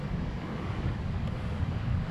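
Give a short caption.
A Traxxas TRX-4 RC crawler driving over pine needles and rocks, heard through its onboard camera: a steady low rumble of wind and handling noise on the microphone.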